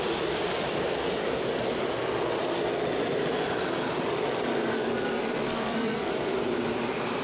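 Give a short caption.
Model AEC diesel railcar running on model railway track.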